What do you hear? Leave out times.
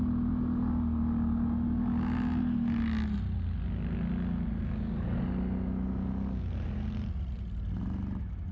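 ATV engine running under varying throttle, its pitch rising and falling again and again over a constant low noise.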